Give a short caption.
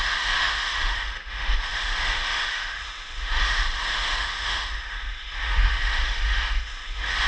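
Skis hissing and scraping over snow through a run of turns.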